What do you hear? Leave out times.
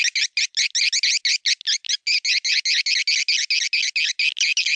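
Edible-nest swiftlets twittering in a dense, continuous chorus of rapid high chirps: a swiftlet lure call (suara tarik) of the kind played to draw the birds into a nesting house.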